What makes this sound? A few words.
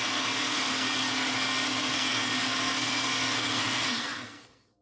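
blender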